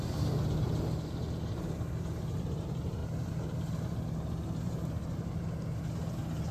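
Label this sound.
combine harvester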